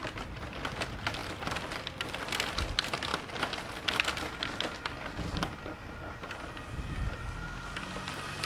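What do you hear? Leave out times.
Heavy rain pouring, with dense spatters and drips. Low rumbles swell and fade a few times.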